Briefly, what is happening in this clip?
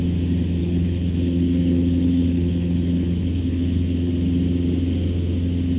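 Cessna 150's four-cylinder Continental O-200 engine and propeller droning steadily at climb power, heard inside the cabin.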